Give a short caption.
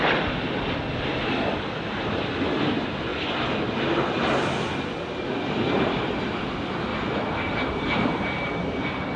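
Jet airliner engines at takeoff power as it climbs away.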